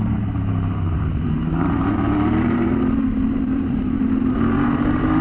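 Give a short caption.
Adventure motorcycle's engine running at road speed over a steady rush of road and wind noise.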